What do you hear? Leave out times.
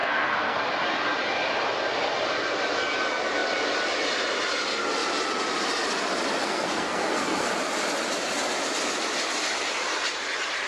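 Airbus A350's twin Rolls-Royce Trent XWB turbofan engines at approach power as the airliner passes low and lands: a steady jet rush with a whine that slowly falls in pitch.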